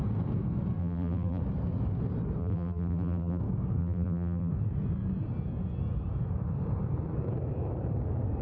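A formation of F-16 fighter jets flying over: steady, unbroken jet engine noise, heaviest in the low end.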